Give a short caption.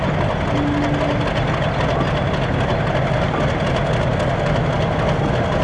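A British Rail Class 50 diesel locomotive's English Electric 16-cylinder engine running as it moves slowly past with a rake of coaches, with the coach wheels clicking over the rails.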